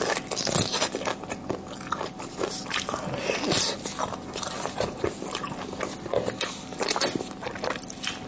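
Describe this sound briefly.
Close-miked eating of spicy braised beef bone marrow: wet chewing, smacking and slurping as the marrow is sucked out of the bones, with many short sharp clicks.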